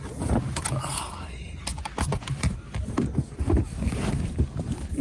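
Handling noise close to the microphone: irregular knocks and clicks as things are moved about and bump against it, over a low rumble.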